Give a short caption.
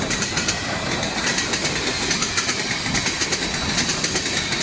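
Freight train's covered hoppers and tank cars rolling past: a steady rumble of steel wheels on rail, laced with quick clicks as the wheels cross rail joints.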